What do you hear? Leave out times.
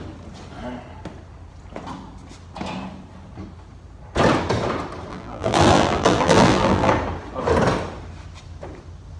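Irregular knocks, clunks and rattles of a race car's removable front nose being worked loose by hand.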